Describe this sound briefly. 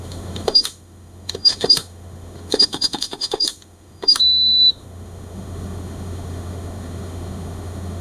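RedPrairie employee time clock keypad.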